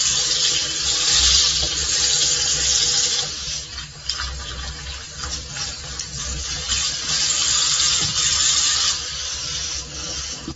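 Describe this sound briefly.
Tap water running steadily into a bathroom sink while a soapy sponge is scrubbed and rinsed under the stream.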